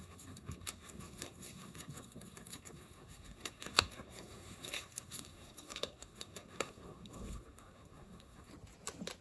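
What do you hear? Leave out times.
Guinea pigs munching lettuce: faint, quick crisp crunching and tearing of leaves, with now and then a sharper snap.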